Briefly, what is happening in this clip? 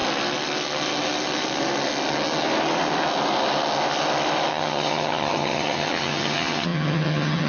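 A pack of racing kart engines running together, several overlapping engine notes rising and falling as the karts accelerate and lift through the corners.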